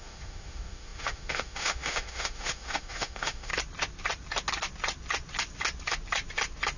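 Tarot deck being shuffled by hand: a quick, even run of card snaps, about four or five a second, starting about a second in.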